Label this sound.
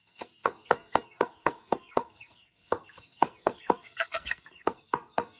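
knife chopping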